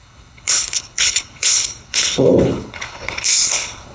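A series of sharp clicks and snaps, about eight in four seconds, from handling the mechanism of an AEA M50 .45 calibre PCP air rifle, with a brief hum of voice about halfway through.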